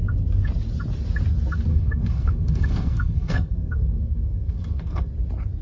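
Steady low rumble of a car heard from inside the cabin.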